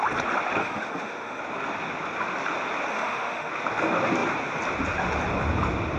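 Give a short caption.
Sea water splashing and sloshing around a plastic sit-on-top kayak as it is paddled through shallow rocky water, picked up through a waterproof camera housing on the hull.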